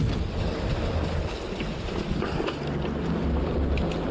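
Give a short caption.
Riding noise from a 2021 Gravity FSX Comp mountain bike on a leaf-covered dirt trail: a steady low rumble of tyres and wind on the microphone, broken by scattered sharp clicks and rattles from the bike and from twigs and leaves under the wheels.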